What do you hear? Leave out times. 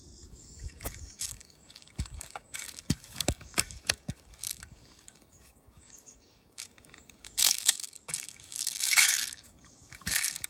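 Homemade wooden airsoft crossbow being handled and cocked: repeated clicks, knocks and rattles of wood and metal parts.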